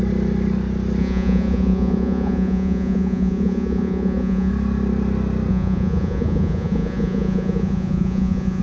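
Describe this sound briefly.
ATV engine running steadily under way, heard from on board.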